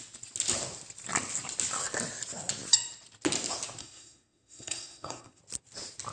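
A small dog scampering about on a hardwood floor, its claws and paws making irregular clicks, taps and scuffs.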